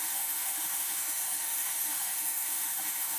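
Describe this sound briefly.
Sawmill band saw running steadily while it cuts a log of bengkirai, a very hard tropical hardwood, on a rail carriage.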